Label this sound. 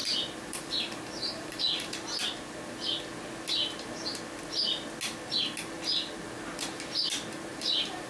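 bird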